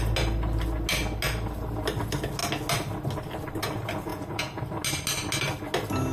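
Metal spoon clinking and scraping against a glass bowl in repeated, irregular strokes, mashing grated pecorino romano and pasta water into a paste.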